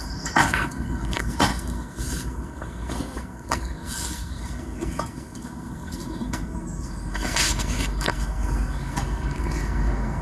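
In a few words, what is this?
pole handling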